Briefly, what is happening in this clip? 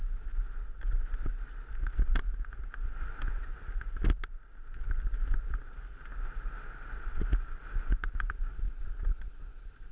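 Wind buffeting the microphone and tyre noise from a mountain bike descending a rough dirt trail, with frequent sharp knocks as the bike rattles over rocks and bumps.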